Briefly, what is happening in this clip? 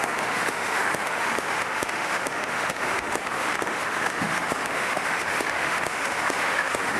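Audience applauding steadily, a dense, even clapping sustained without a break.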